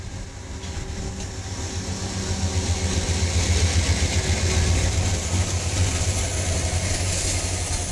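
Union Pacific diesel freight locomotives passing close by under power: a steady low engine drone with wheel and rail noise, growing louder as the units go past. The sound cuts off suddenly near the end.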